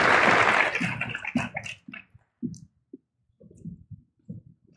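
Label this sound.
applause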